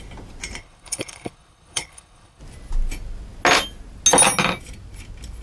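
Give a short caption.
Copper boiler tube and hand tools handled on a metal bench vise and workbench: scattered small metallic clinks and clicks.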